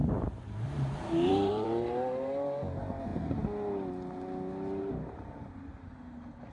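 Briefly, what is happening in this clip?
Lamborghini Aventador Roadster's V12 engine accelerating hard from a standstill, the revs rising in steps through several quick upshifts and fading into the distance. Later it is heard again far off, revving up through the gears and growing louder as it approaches.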